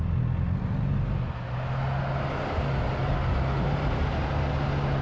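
Off-road vehicle's engine running steadily under load, with a broad rushing noise building from about a second in.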